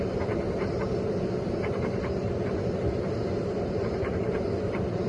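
A steady low hum with no speech, with faint short chirps scattered irregularly through it.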